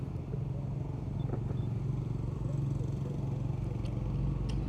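A steady low engine hum, with a few short, light clicks near the end.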